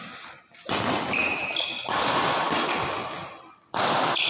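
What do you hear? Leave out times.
Badminton rally in a large echoing hall.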